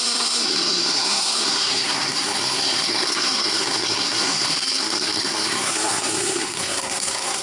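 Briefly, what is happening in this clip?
Mud-bog pickup truck engines: a steady low idle.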